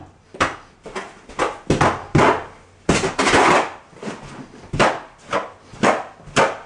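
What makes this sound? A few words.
mortar hoe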